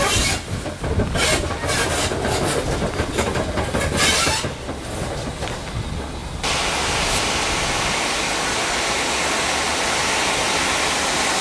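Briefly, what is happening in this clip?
An Austerity 0-6-0 saddle tank steam locomotive running past and away.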